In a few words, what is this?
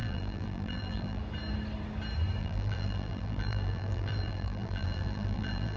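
freight train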